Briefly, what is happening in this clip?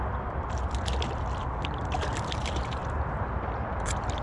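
Small hooked rainbow trout splashing at the surface as it is reeled in to the bank, with water sloshing and clusters of quick, crisp ticks.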